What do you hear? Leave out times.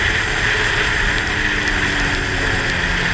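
Motorcycle engine on a wet road.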